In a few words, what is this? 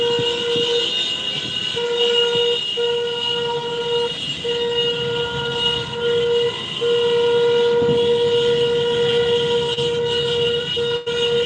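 car horn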